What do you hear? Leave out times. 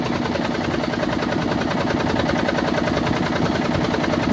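Motorboat engine running steadily on board, a loud, rapid, even chugging with a steady hum.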